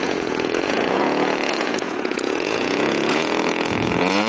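Radio-control model airplane engine running, then revving up sharply about three and a half seconds in and holding a steady high note at full throttle.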